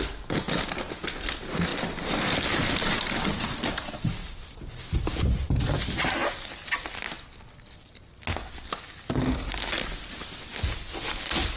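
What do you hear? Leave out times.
Plastic bubble wrap and packing material crinkling and rustling as a wrapped part is pulled from a cardboard box and handled, with scattered clicks and knocks.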